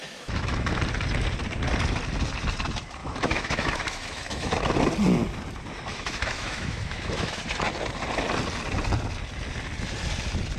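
Mountain bike being ridden fast down a trail: wind buffeting the head-mounted camera's microphone over tyre roar and chassis rattle, starting about half a second in.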